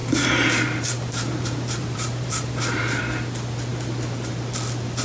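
Edwin Jagger DE89 double-edge safety razor scraping stubble on the upper lip in a quick series of short, faint strokes.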